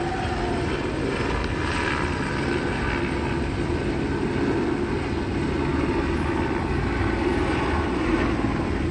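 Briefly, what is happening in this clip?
Steady droning of aircraft rotors: a continuous hum at an even pitch over a wash of outdoor noise.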